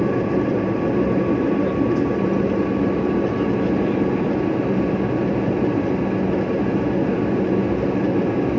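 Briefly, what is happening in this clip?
Steady cabin noise of an airliner on approach: engine and airflow sound with a low hum and a couple of higher constant whine tones over it.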